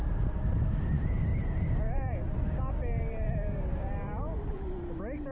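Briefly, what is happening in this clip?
Spark Cycleworks Javelin 8 kW electric motorbike's motor whining as it accelerates.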